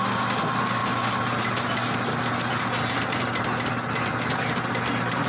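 Air compressor motor running steadily with an even, low hum.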